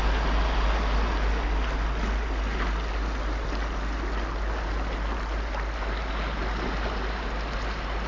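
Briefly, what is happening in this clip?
Sea waves washing over rocks and pebbles along the shoreline, with wind on the microphone as a steady low rumble.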